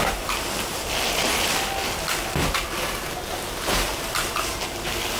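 Plastic-wrapped packs of clothing being handled, stacked and set down on a tile floor: crinkling plastic with scattered taps and thumps, the loudest knock about two seconds in.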